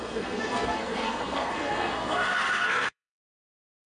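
Indoor chatter of several voices with a single sharp knock just after it starts. About two seconds in, a louder, high-pitched shout or cheer breaks out, and it cuts off abruptly.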